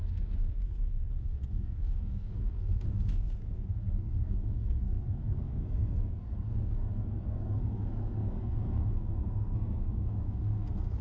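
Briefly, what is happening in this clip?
Audi Q7 with a V6 engine being driven: a steady low rumble of engine and road noise.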